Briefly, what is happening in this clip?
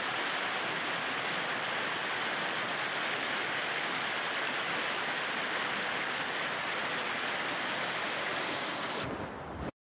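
Mountain stream rushing over rocks, a steady hiss of running water.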